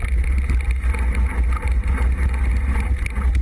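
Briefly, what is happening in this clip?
Heavy wind buffeting and rumble on a bike-mounted camera riding fast down a rough, leaf-covered dirt trail, a continuous loud low roar with the rattle of the ride.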